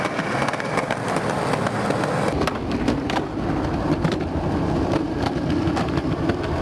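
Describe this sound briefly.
Skateboard wheels rolling over rough concrete: a steady gritty rumble with small clicks and crackles all through.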